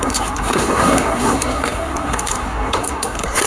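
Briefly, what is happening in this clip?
A utility knife blade cutting and scraping into a white leather sneaker, heard as scattered sharp clicks and scrapes at irregular intervals, over a low steady rumble.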